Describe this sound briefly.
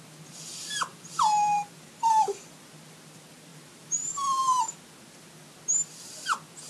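Jack Russell Terrier puppy whimpering: a string of about eight short, faint, high whines, several sliding down in pitch, with pauses between them. This is separation distress at its owners having just left.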